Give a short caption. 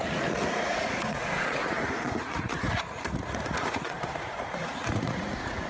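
Skateboard wheels rolling over rough, cracked concrete, clicking over the seams.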